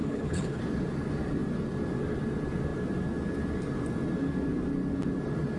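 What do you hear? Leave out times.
Steady low rumbling hum of background noise with a faint steady high tone above it, unchanging throughout.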